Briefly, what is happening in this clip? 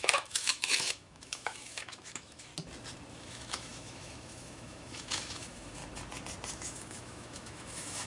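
Paper backing crinkling and tearing as the release liner is peeled off a self-adhesive felt strip and the strip is pressed onto the edge of a plastic wallpaper squeegee.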